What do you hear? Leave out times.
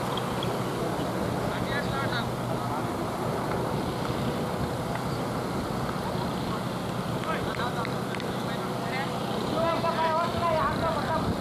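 Open-air ambience with wind on the microphone, distant voices and a faint steady low hum.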